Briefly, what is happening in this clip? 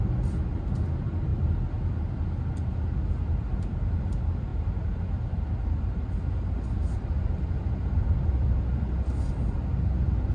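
Skoda Kodiaq heard from inside its cabin while driving in traffic: a steady low engine and road rumble.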